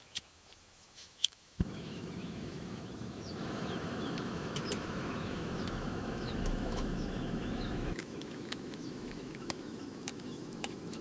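Steady hiss of a small gas canister camp stove burning under a pot, louder for a few seconds in the middle. Birds chirp faintly.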